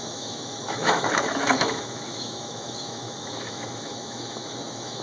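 Raccoons feeding from plastic trays: a quick run of small clicks, scrapes and rustles of paws and snouts on plastic and dry litter, loudest about a second in.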